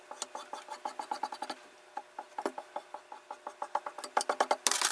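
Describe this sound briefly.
Irregular bursts of rapid metallic clicking and scraping as a kitchen knife is handled and fitted into the metal clamp of a guided knife-sharpening system.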